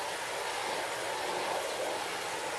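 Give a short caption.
Steady hiss of a high-pressure water jet from a jet pump's spray gun blasting through the fins of a split-type air conditioner's indoor-unit coil, washing out caked, jelly-like dust.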